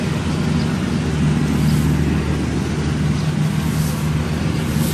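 A motor running steadily in the background: a low, even hum that holds one pitch.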